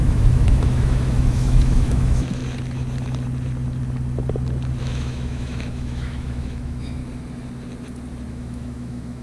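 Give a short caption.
A steady low mechanical hum.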